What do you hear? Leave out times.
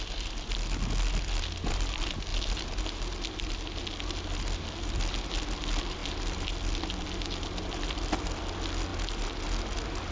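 Gary Fisher Tassajara mountain bike riding along rough, gritty streets: a steady crackling hiss of tyres on the road surface with a constant low rumble. Small knocks and rattles come through the handlebar-mounted camera.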